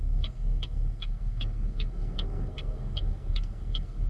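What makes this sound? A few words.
turn signal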